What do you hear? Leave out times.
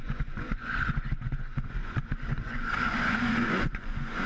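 A motocross bike's engine, heard from the rider's helmet, revving up and dropping back again and again as he races the track.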